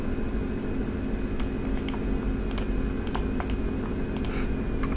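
Scattered clicks of a computer mouse and keyboard, about eight sharp separate clicks, the strongest near the end, over a steady low hum.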